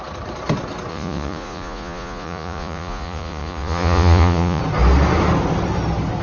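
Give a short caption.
Scania P94D 220 truck's diesel engine running.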